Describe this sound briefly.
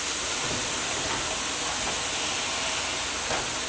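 Chicken breasts sizzling in frying pans: a steady hiss that slowly grows quieter, with a few light clicks of a spatula against a pan as the pieces are turned.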